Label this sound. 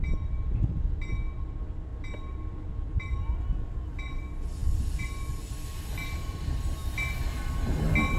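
train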